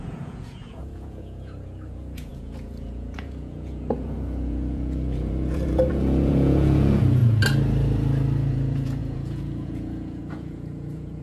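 A motor vehicle's engine passes by. Its hum grows louder over several seconds, drops in pitch as it goes past about seven and a half seconds in, then fades away. A few light knocks sound over it.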